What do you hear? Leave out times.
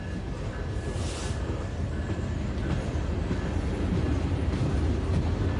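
CN freight train led by EMD SD70M-2 diesel locomotives approaching and passing close by, engines running.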